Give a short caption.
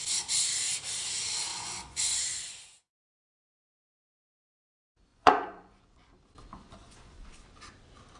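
A chisel is honed on a sharpening stone in a run of steady back-and-forth scraping strokes.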